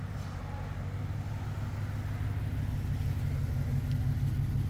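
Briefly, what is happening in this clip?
GMC 100 pickup's engine running through open headers: a steady low rumble that grows louder as the truck pulls up and idles.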